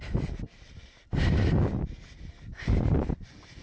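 A runner's heavy breathing: three noisy breaths hitting the microphone about a second and a half apart, the middle one loudest. She is out of breath from running up a gradual incline.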